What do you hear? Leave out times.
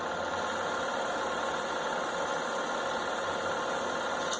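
Home-movie film projector running steadily, with a few faint clicks.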